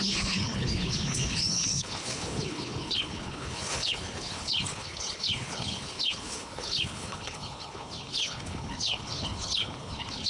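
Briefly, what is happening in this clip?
Small birds chirping outdoors.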